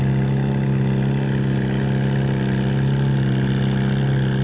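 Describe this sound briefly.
Vintage farm tractor's engine running steadily under load as it pulls a weight-transfer sled.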